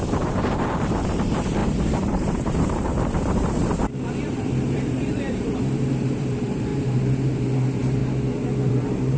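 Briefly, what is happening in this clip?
Motorboat under way at speed: wind buffeting the microphone and water rushing past the hull over the engine.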